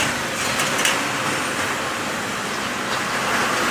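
Road traffic passing close by, a motorbike and cars going past with a steady rush of noise. Two sharp clicks sound near the start, about a second apart.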